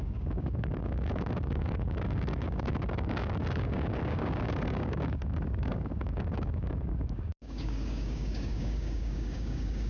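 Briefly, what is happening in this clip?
Steady road and wind noise of a car driving at speed, heard from inside the cabin, with the low rumble strongest.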